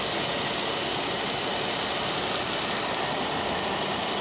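2014 Jeep Wrangler's 3.6-litre Pentastar V6 idling steadily with the hood open, left running after a thermostat replacement to warm up and purge air from the refilled cooling system.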